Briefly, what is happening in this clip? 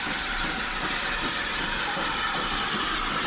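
A steam-hauled goods train rolling slowly past, its wagons clicking and clanking over the rail joints, with a hiss of steam.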